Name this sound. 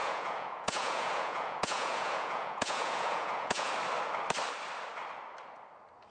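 pistol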